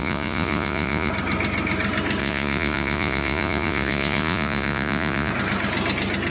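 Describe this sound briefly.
Farm tractor's diesel engine running steadily under way across a ploughed field, heard loud and close from the driver's seat: an even low drone with a buzzing overtone.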